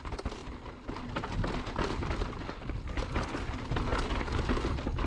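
Kona Process mountain bike descending a dry dirt trail at speed. Wind rushes over the rider-mounted camera's microphone, tyres crunch over dirt, and the frame and chain rattle in quick, irregular clicks. It grows louder and steadier from about three and a half seconds in.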